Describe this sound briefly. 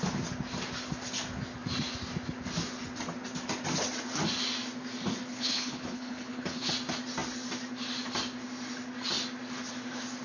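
Ground-and-pound punches from MMA-gloved fists thudding irregularly into a heavy bag on the floor, a couple of hits much harder than the rest, over a steady low hum.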